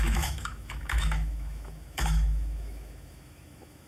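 Computer keyboard keystrokes: a quick run of key clicks at the start, then two single, heavier strokes about a second apart, each with a low thud.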